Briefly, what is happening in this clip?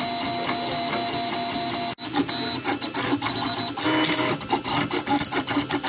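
Printrbot Simple Metal 3D printer printing, its motors giving a steady whine.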